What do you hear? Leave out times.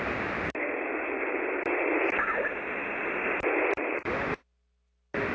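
Band-limited hiss of a ham radio receiver on a 40-metre single-sideband frequency, with no station coming through.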